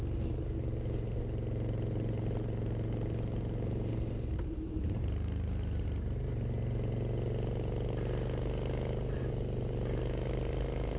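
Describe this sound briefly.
Suzuki VZ800 Marauder's V-twin engine running while riding, its pitch rising several times as the bike accelerates, with drops in between where the revs fall back.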